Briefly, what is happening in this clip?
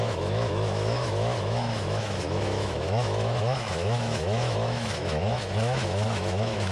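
Stihl FS-561C clearing saw's two-stroke engine running at high revs while its blade mulches blackberry bramble, its pitch rising and falling over and over as the blade is swung and loaded.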